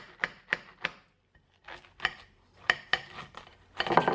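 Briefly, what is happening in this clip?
Kitchen knife cutting up a small pineapple: a run of crunching cuts through the tough rind and sharp knocks on the countertop and a plate, with short pauses between them.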